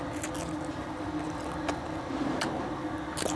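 Eating sounds: a few short, sharp wet smacks and clicks from a mouth chewing and sucking food off fingers, over a low steady hum.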